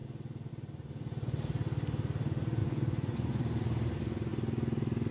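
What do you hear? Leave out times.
Motorcycle engine running while riding a motorcycle with a sidecar, with a fast, even pulsing.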